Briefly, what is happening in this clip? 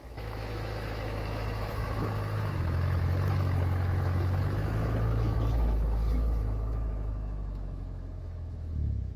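Engine of a custom-built 4x4 FSO Polonez pickup running as it drives off-road over gravel.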